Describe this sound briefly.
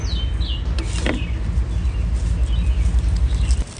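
Birds chirping now and then against a few sharp knocks and clatters, one longer rattle among them.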